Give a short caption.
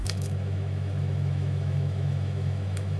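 Steady low hum of room noise.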